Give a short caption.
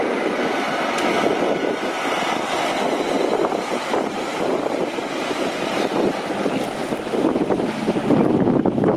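Road train's diesel prime mover pulling a loaded B-double through a turn.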